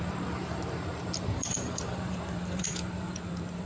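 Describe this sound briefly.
Metal clicks of a socket being fitted onto a Sata 1/2-inch ratchet's square drive with the quick-release button pressed.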